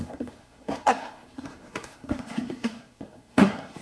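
Large cardboard box being handled and shifted on a countertop: cardboard scraping and rustling with a few knocks, the loudest about three and a half seconds in.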